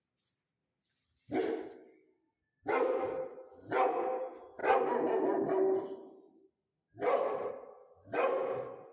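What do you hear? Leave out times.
Rottweiler barking repeatedly.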